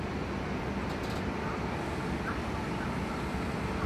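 Steady rumbling hum of a passenger train at a station platform, with one brief thump about four seconds in.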